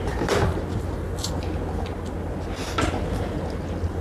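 An orange being peeled by hand: a few brief soft tearing and squishing sounds of peel and pith, the clearest about half a second in, over a low steady hum.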